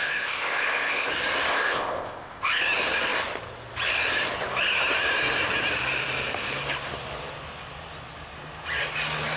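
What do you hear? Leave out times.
Radio-controlled buggy driving at speed, its motor whining high and revving up and down, dropping out sharply a couple of times as the throttle is let off.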